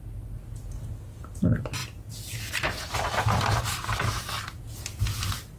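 Glossy magazine pages being handled and turned: a soft thump about two seconds in, then a few seconds of paper rustling and sliding with small crackles, and a brief rustle again at the end.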